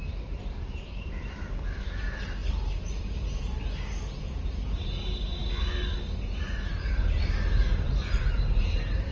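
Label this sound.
birds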